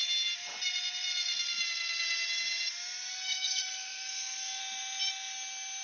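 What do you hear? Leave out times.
High-speed handheld rotary tool with a small orange grinding stone running with a steady high whine. Its pitch dips briefly each time the stone is pressed into the work, several times over.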